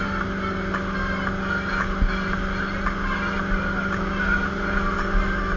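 Wake boat's inboard engine running at a steady cruising drone, with the wake's churning water rushing close by. There is a brief bump about two seconds in.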